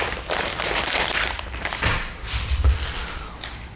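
Packaging being handled during an unboxing: rustling with a run of small clicks and knocks, one sharper click about two seconds in.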